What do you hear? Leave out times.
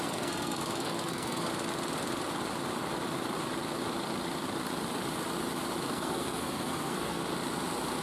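Engines of outrigger fishing boats running steadily and hard as the boats push through breaking waves, exhaust smoking, over the wash of the surf.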